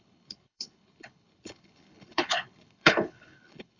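Scattered light clicks and taps: three faint clicks in the first second and a half, then three louder taps in the second half.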